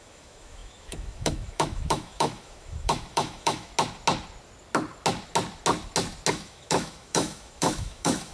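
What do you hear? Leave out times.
Steel-headed hammer driving nails into a wooden beam.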